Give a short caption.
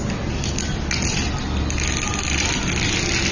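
Small plastic toy helicopter clicking and rattling as it is handled and set down on a tiled floor.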